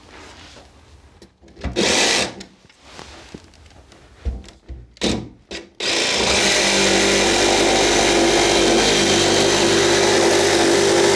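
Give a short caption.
DeWalt cordless jigsaw cutting into a wooden board wall: a couple of short bursts.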